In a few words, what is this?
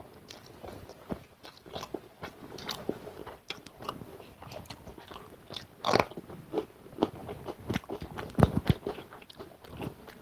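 chewing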